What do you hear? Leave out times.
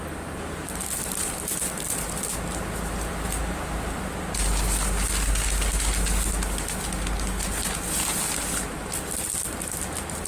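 Hands handling packaging and small items: rustling with scattered light clicks and taps, over a steady low hum.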